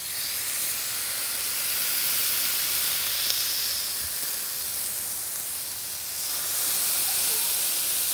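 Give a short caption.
Smashed beef patties sizzling on a hot flat-top griddle as they are pressed down onto sliced onions with a stainless steel spatula.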